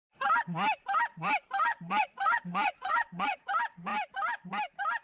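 Goose honks in a fast, even series, about three a second, each honk breaking from a low note up to a higher one. The sound drops out briefly at the very start.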